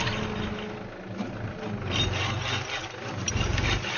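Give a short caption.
A 36 hp tractor engine running steadily, driving a PTO-shaft-powered manure-spreading implement whose frame rattles.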